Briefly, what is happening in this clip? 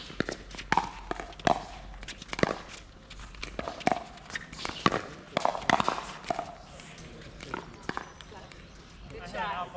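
Pickleball play on an outdoor hard court: repeated sharp pops of paddles striking the plastic ball and the ball bouncing on the court, at irregular intervals, with players' footsteps and indistinct voices.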